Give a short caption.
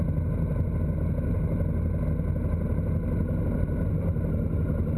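A vehicle's engine running at a steady cruise, mixed with road and wind noise picked up by a camera mounted on the vehicle. It stays even throughout, with no revving or gear changes.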